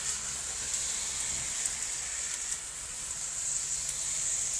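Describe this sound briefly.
Heavy rain pouring steadily in a storm, with wind gusting on the microphone as a low rumble.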